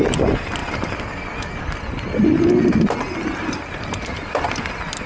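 Mountain bike rolling along a dirt trail: tyre and wind rumble at first, then quieter rolling with a few sharp clicks and knocks from the bike. A short low hooting tone sounds about two seconds in.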